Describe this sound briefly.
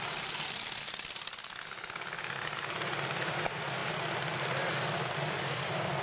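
Antique racing motorcycles' engines running at speed.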